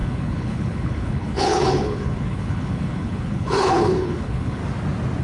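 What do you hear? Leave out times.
A man breathing hard during a dumbbell exercise.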